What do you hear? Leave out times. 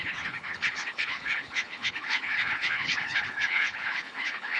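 A flock of barnacle geese calling: many short, overlapping calls in a dense chorus.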